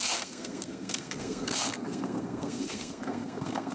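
Clear plastic wrapping crinkling as a stack of fireworks is packed by hand: two short, loud rasping bursts about a second and a half apart, over a low background murmur.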